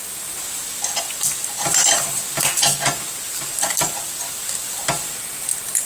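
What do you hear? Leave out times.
Irregular small metallic clicks and taps of a flat-blade screwdriver working the screws of a three-prong power plug.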